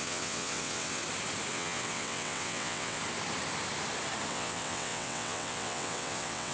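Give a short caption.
Large waterfall pouring over rock ledges, heard close up: a loud, steady rush of falling water.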